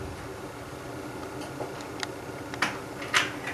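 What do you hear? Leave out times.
Several light, sharp clicks and taps, scattered irregularly, over a steady low hum.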